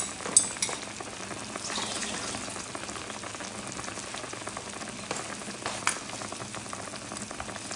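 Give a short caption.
Pork adobo simmering in its soy-sauce braising liquid in a skillet, a steady bubbling crackle.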